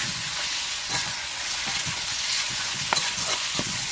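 Chicken pieces with onions and spice paste sizzling in hot oil in a kadai while being stirred with a spatula, a steady frying hiss with a few scrapes and knocks of the spatula against the pan. It is the kosha stage, the meat being sautéed hard in the spices.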